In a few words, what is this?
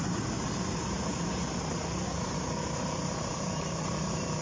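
insects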